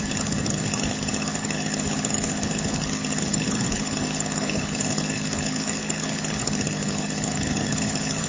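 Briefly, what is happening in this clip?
Engine and propeller of a 106-inch Hangar 9 Piper Cub model plane, idling steadily on the ground.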